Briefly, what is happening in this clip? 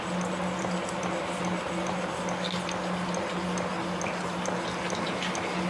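Home-built gamma-type yoke-drive Stirling engine running steadily, its yoke linkage and piston giving a regular light ticking knock with each turn of the flywheel, over a steady low hum.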